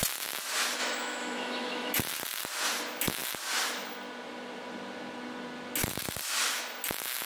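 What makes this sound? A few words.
MIG welder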